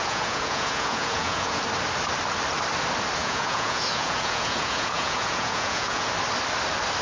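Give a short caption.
Steady rain, an even hiss without a break.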